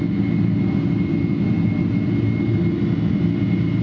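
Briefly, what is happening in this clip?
Boeing 747-400's four turbofan engines at takeoff thrust, heard from inside the passenger cabin during the takeoff roll: a steady loud, deep rumble with a faint high whine on top.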